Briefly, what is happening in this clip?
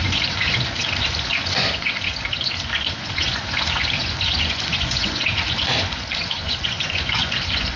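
A knife chops onion on a board, making sharp knocks.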